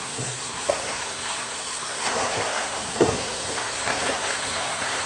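Pool water sloshing and splashing as a polar bear moves against the pool wall. It gets louder from about one and a half seconds in, as the bear rears up out of the water, with a few short splashes.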